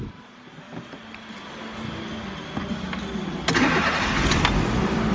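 Fiat Fiorino van's 1.4 flex four-cylinder engine being started: it catches suddenly about three and a half seconds in and settles into a steady idle.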